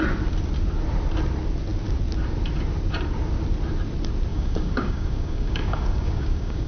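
A few sharp metallic clicks and clinks as a T-handle hex wrench turns bolts into the steel mount of a belt-grinder surface grinder attachment, the loudest just after the start. Under them runs a steady low rumble.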